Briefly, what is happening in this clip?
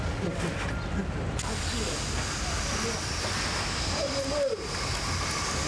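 Busy loading-area sound.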